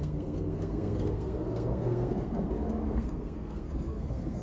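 Cabin of a ZiU-682G trolleybus under way: a steady low rumble from the body and running gear, with a humming undertone.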